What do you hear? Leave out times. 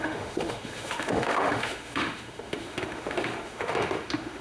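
Small plastic clicks, taps and rustles, irregular and scattered, from hands working a window-switch unit and its wiring cable through a car's plastic door trim.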